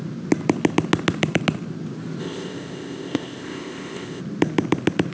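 A stylus tapping on an iPad's glass screen, a run of quick light clicks about eight a second, then a shorter run near the end, as dotted lines are drawn dot by dot.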